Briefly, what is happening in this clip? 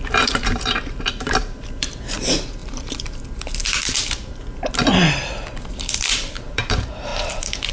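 Snow crab legs being cracked and the shell pulled apart by hand close to the microphone: a scattered series of sharp snaps and crackles of shell, with some chewing between them.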